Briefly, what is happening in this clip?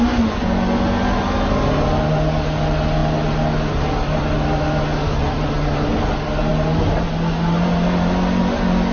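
Lancia Delta HF Integrale race car's turbocharged four-cylinder engine heard from inside the cabin, revving up and dropping back again and again through gear changes as it laps the circuit, with a faint high whine that rises with each pull.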